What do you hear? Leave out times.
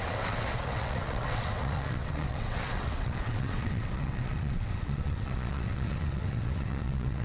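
Jet airliner engines running close by.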